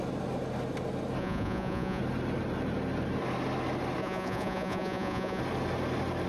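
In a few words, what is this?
lawn mower engine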